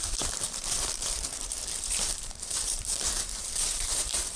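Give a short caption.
Thin clear plastic bag crinkling and tearing as it is peeled off a pair of plastic safety goggles: a continuous run of crackles with occasional sharper snaps.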